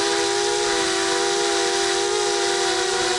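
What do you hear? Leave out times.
The Mogo250 mini quadcopter's Sunnysky 2300 brushless motors and propellers whine, heard from on board as several close tones beating together. The pitch dips slightly.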